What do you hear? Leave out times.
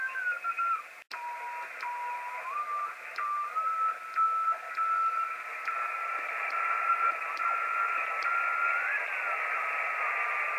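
Yaesu FT-847 receiver hiss with whistling tones that glide up and down as the dial is tuned across signals on the VO-52 satellite downlink.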